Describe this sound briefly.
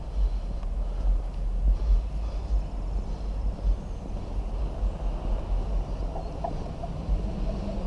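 Wind buffeting a small action-camera microphone, a steady low rumble.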